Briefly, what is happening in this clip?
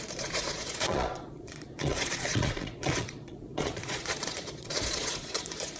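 Thin plastic bag crinkling and rustling as it is handled and opened to get the charging cable out.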